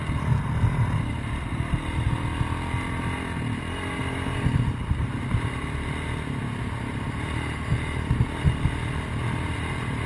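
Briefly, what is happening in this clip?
CR450 motocross bike's engine running steadily under way on a dirt trail, heard from the rider's helmet, with short louder peaks scattered through.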